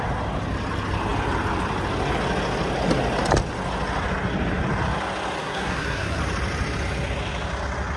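Semi-truck's diesel engine running steadily, with a sharp click about three and a half seconds in.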